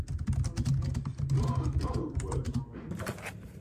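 Typing at normal speed on a split ergonomic computer keyboard: a quick, uneven run of key clicks that thins out in the last second or so, over a low steady hum.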